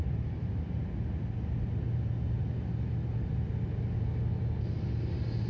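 Steady low rumble of a running engine or machine, with a faint high whine or hiss joining about four and a half seconds in.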